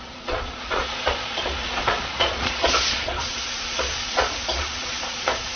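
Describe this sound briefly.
Spoon stirring and knocking against a large metal pot of chopped onion, garlic, tomato and curry peppers frying in oil, with a steady sizzle.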